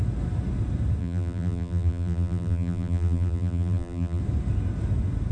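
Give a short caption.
Boeing 737-700's CFM56-7B turbofan engines spooling up to takeoff thrust, heard inside the cabin.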